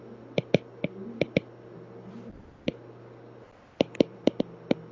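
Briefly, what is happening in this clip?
Stylus tip tapping on a tablet's glass screen while handwriting: irregular sharp clicks, sometimes several in quick succession.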